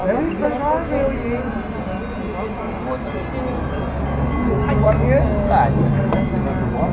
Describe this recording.
unterhaltung, französisch, herberge, restaurant, hütte